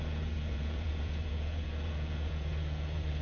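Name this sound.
airplane engine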